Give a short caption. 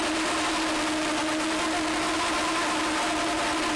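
Bag-type workshop dust collector running: a loud, steady drone of motor and fan with a constant hum and a rush of air.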